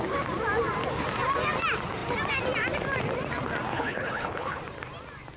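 Many children's voices shouting and calling over one another as they run on a dirt field, with light footfalls. The sound fades toward the end.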